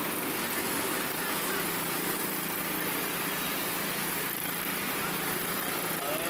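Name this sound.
ambient noise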